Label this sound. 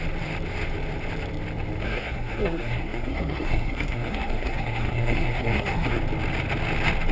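motorcycle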